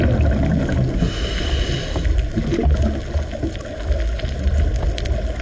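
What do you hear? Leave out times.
Scuba diver breathing through a regulator underwater: a short high hiss of each inhalation.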